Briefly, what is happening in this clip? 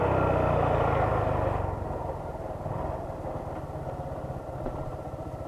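Motorcycle engine running while riding, heard from the rider's position.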